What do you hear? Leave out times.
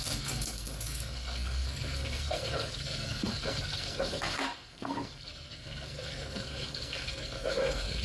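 Water running steadily.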